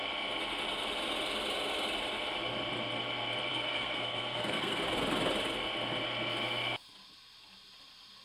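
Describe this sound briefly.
Light taps and scrapes of a hand chisel working a groove in wood.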